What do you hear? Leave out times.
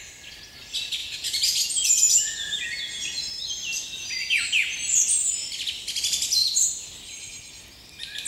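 A dense chorus of birds chirping and whistling, with many high-pitched calls overlapping.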